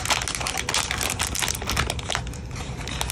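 A sugar cookie's clear plastic envelope crinkling and crackling as it is pushed into a snug cardstock treat box. The crackles come thick at first and thin out about two and a half seconds in, as it slides into place.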